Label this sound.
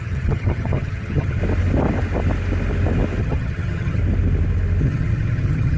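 engine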